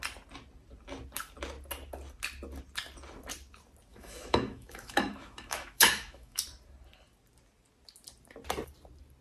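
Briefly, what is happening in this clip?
Eating sounds: chewing and mouth smacking, mixed with sharp cracks and snaps as fried crab is pulled apart by hand, in a quick, irregular series of clicks.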